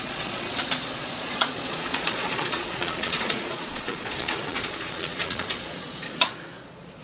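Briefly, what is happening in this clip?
HO scale model trams running on the layout's track.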